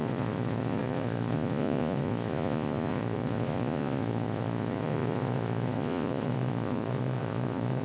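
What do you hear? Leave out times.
Propeller engines of a light twin-engine plane heard from inside the cabin during the takeoff run and climb-out: a loud, steady drone with a deep hum and several higher steady tones over rushing noise.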